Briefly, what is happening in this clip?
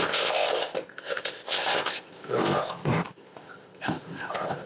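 Irregular crunching and rustling noises, like a phone being handled and rubbed as it is carried around, coming in short uneven bursts.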